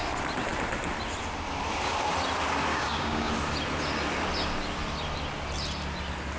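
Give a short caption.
Approaching diesel freight train led by a Norfolk Southern GE AC44C6M locomotive: a low rumble that slowly grows louder.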